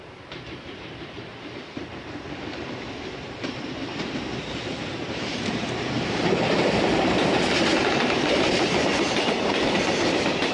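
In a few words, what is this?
freight train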